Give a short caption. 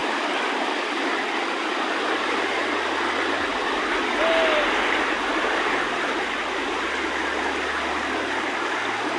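Fast-flowing river churning over rapids: a steady rush of water.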